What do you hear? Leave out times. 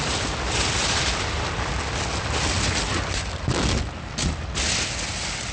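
Rustling of dry grass and a paper bag as insects are let out into the grass.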